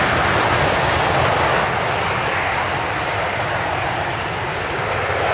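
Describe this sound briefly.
Embraer E190 regional jet's twin GE CF34 turbofans at takeoff power as it rolls down a wet runway.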